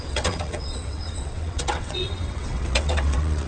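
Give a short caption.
Street-side ambience of steady low traffic rumble, with scattered clinks of a steel ladle against steel pots and plate as curd is served onto pani puri.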